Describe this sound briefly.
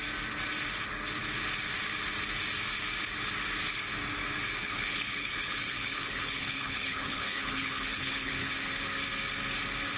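Snowmobile engine running at speed along a trail, with steady track and wind noise.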